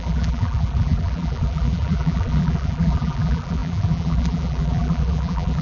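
Steady low rumble with no clear source, with a few faint clicks about half a second in and near the end.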